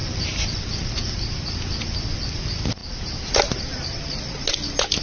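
Steady high, evenly pulsing buzz of insects, broken by three sharp knocks: one about three and a half seconds in, then two close together near the end.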